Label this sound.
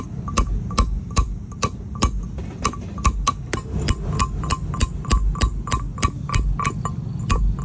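hammer and chisel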